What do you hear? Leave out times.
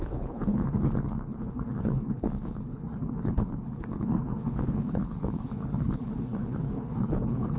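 Wind buffeting the microphone of a camera riding on a road bicycle at speed: a loud, steady low rumble with a fine crackle of small bumps from the rough tarmac.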